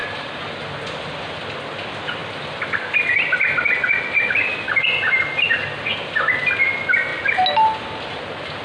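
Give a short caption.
Yellow-vented bulbul singing: runs of quick, short notes in three spells with short pauses between.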